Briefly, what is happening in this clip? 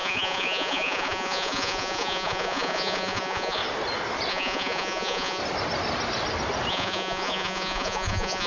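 Rural outdoor ambience: a steady background hiss with small songbirds chirping over and over in short quick phrases.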